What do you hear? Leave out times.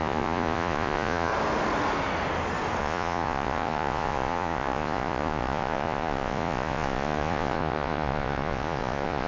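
Steady city road traffic: cars passing with tyre and engine noise that swells gently now and then as vehicles go by.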